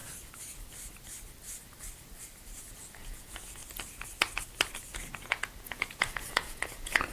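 A screwdriver driving the screw back into the red plastic handle of a PVC gate valve: a run of small, irregular clicks and ticks of metal on plastic that starts about three seconds in and grows denser.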